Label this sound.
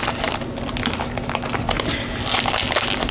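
foil wrapper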